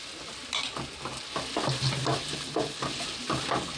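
A wooden spatula stirring and knocking against a kadai, with several sharp taps, as mashed boiled potato is worked into a frying onion-tomato masala. A faint sizzle runs underneath.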